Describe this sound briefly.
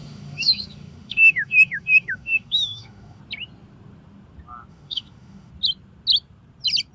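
Oriental magpie-robin (kacer) singing: a varied string of short, sharp whistled notes and quick falling sweeps, with a couple of rapid runs of repeated notes. A faint low hum sits underneath.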